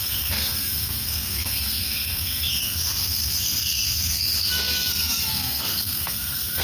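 Forest undergrowth ambience: a few short chirping bird notes and a pitched call about four and a half seconds in, with insects calling. A steady low rumble and scattered clicks run underneath.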